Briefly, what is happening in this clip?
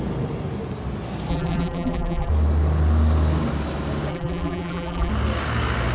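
Road traffic.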